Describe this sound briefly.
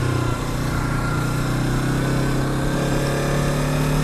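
Yamaha YZF-R3's parallel-twin engine heard from the rider's seat.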